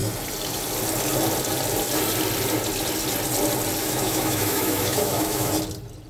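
Kitchen mixer tap running onto a bamboo matcha whisk (chasen) and into a stainless steel sink as the whisk is rinsed out. The water is steady and is shut off about five and a half seconds in.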